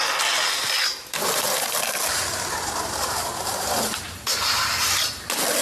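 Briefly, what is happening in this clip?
Skateboard sounds in several short takes: the trucks grinding metal handrails and urethane wheels rolling on pavement, with a few sharp clacks of the board. The sound changes abruptly at each cut.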